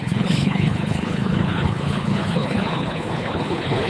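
An engine running steadily at low revs nearby, with a low, even pulsing hum, amid street noise.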